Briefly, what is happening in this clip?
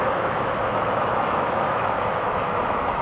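Car driving on a paved training pad: steady engine and tyre noise with an even hiss.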